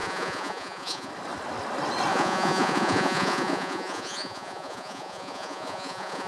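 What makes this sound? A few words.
ambient noise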